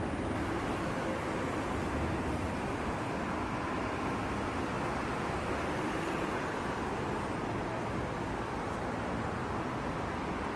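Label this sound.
street traffic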